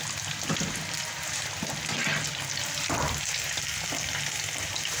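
Besan-coated fish pieces sizzling and crackling steadily in hot frying oil, fully fried. A few short knocks come from a steel slotted spoon as the pieces are lifted out.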